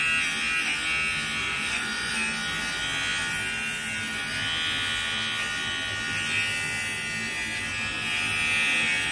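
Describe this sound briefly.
Wahl Mini Arco cordless pet trimmer running with a steady electric buzz while shaving the fur around a small puppy's paw pads.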